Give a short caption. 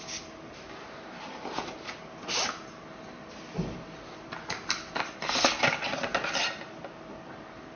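Small tools and gadgets handled and put into a fabric tool bag's pockets: scattered clacks, taps and rustles of plastic and metal against the bag and its contents.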